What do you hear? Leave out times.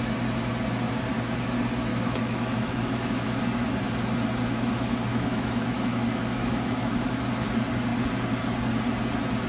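Steady mechanical hum.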